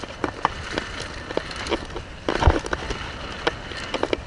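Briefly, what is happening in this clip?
Mountain bike riding down a dirt and gravel trail: tyres crunching over loose ground, with the bike clattering and knocking over bumps.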